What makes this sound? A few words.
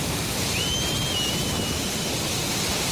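dam outlet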